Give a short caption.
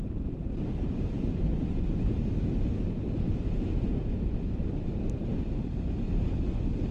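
Wind rushing over the microphone of a camera held out in the airflow on a paraglider in flight: a loud, steady low rush.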